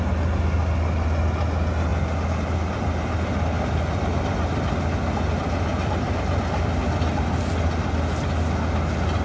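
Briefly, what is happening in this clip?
Gill 961 combine harvester running as it cuts wheat, a steady, loud engine drone with a deep hum and the rattle of the machine.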